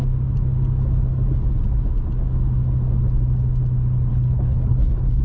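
A car driving at steady speed, heard from inside the cabin: a steady low rumble of road and engine noise with a constant low hum.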